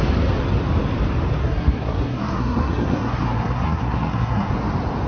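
Street traffic: a city bus going by, its low engine rumble easing off over the first two seconds, leaving steady traffic noise.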